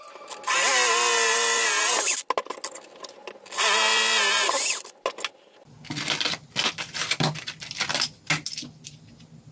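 Cordless drill boring into an aluminum bar clamped in a vise, in two runs of about a second and a half and a second, its motor whine sagging and wavering in pitch under load. After that come scattered small metallic clicks and clinks of parts being handled.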